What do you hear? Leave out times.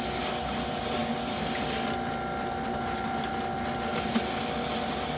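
Skil benchtop drill press running steadily as a hole saw is fed into an aluminum panel.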